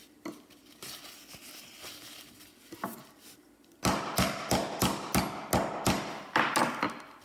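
Paper towel rustling as it is folded around a lump of sulfur, then a steel-headed hammer striking the wrapped lump about ten times in quick succession, roughly three blows a second. The blows crush the brittle sulfur to powder.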